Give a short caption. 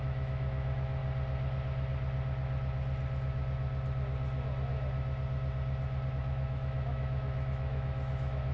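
An engine idling steadily: a constant low hum with a few steady higher tones above it, unchanging throughout.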